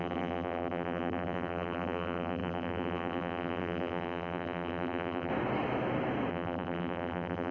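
Steady, even background rumble of a large hall's ambience, with no distinct events.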